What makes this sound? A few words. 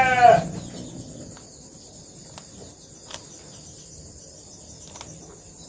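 cat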